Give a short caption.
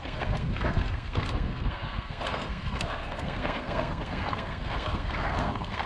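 Hardtail mountain bike ridden uphill over slickrock and loose stones: tyres crunching and the bike rattling with many small, irregular knocks.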